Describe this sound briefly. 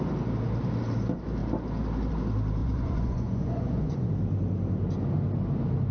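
Steady rumble of road traffic and wind on the microphone while cycling along a busy highway.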